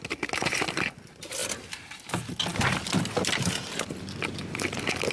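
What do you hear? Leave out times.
Close handling noise: irregular rustling, clicks and knocks of clothing, a handbag and a plastic water bottle moving against a handheld phone.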